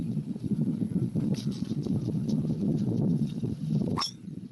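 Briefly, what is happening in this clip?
A golf driver striking a teed ball.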